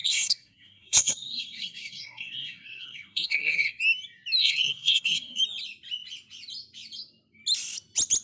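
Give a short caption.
Male oriental magpie-robin singing non-stop.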